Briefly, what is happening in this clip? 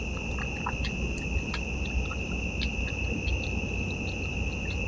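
Steady high-pitched chorus of night insects, with scattered clicks and crunches from a Virginia opossum eating dry food out of a bowl.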